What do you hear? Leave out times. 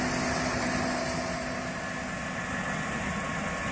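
Case IH Axial-Flow 6150 combine harvester running under load while cutting and threshing triticale: a steady drone of engine and threshing machinery carrying several steady whining tones. It fades a little and swells again as the machine moves away and comes closer.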